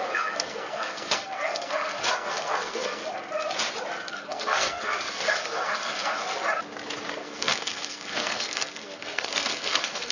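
Dogs barking and whining repeatedly, mostly in the first two-thirds. Under them, plastic sacks of pet food rustle and knock as they are lifted and dropped into a pickup truck bed.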